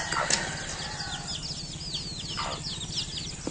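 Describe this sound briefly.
Chickens calling.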